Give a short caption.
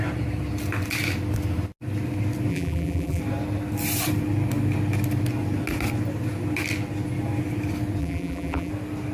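Dry ingredients tipped into a plastic bowl of glutinous rice flour, with a few sharp knocks over a steady low hum.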